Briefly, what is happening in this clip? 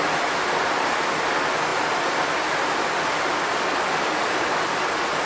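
Steady, even hiss of background noise with nothing else happening: the recording's room tone and microphone noise.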